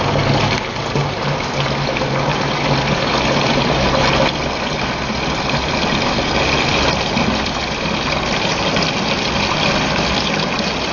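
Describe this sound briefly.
Homebrewed witbier wort running steadily from a hose into a plastic fermenter bucket, splashing and foaming as it falls, which aerates the wort.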